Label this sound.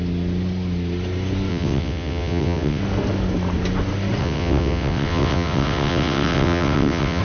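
4x4 engine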